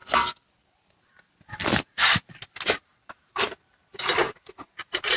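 About six short, irregular scrapes and clinks of metal hardware and tools being handled.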